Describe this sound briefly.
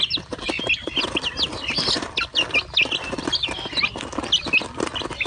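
A flock of young chickens chirping and clucking constantly in quick, overlapping calls as they feed.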